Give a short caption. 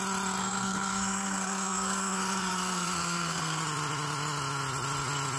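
Small glow-fuel nitro engine of a 1/8-scale RC truck idling steadily.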